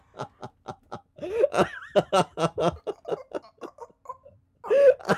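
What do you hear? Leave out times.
Two people laughing hard together: rapid ha-ha pulses in about five bouts, broken by short pauses for breath.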